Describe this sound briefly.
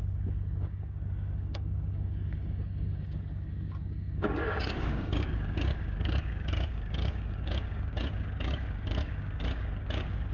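Allis-Chalmers B tractor's four-cylinder engine cold-started at −12 on jumper cables: a steady engine drone for most of the time.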